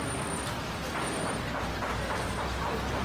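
Low, steady rumble of a passing vehicle, growing stronger near the end, over general city street noise.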